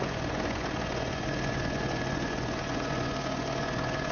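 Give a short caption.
Helicopter in flight heard from inside the cabin.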